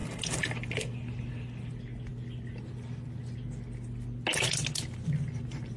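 Water splashing and dripping at a kitchen sink tap in two short bursts, one at the start and another about four and a half seconds in.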